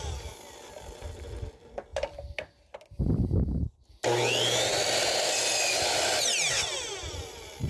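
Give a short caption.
Electric miter saw making two angled cuts to point a one-by-two wooden stake.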